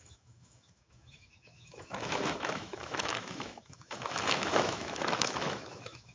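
A fabric car cover rustling and crinkling as it is dragged back off a car, in two long stretches starting about one and a half seconds in.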